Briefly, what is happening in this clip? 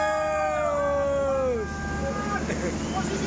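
A group of men cheering and whooping in long drawn-out calls over the steady low rumble of the towing boat's engine working against the tow lines.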